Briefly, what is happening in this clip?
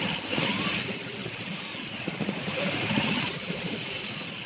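Small electric RC midget cars running laps: motor and gear whine that rises and falls in pitch as the cars speed up and slow down around the oval.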